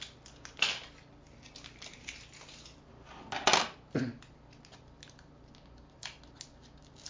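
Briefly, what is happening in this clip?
Hands and small tools handling a smartphone during disassembly.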